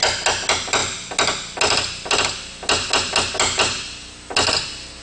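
Light, quick hammer taps on a tape-covered nail-set tapper against a car body panel, about four a second with a short metallic ring, then a pause and one last tap near the end. The hammer is barely lifted and let drop, gently tapping down a high spot in paintless dent repair.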